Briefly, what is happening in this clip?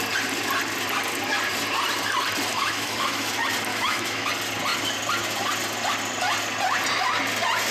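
Small stainless-steel screw oil expeller pressing copra.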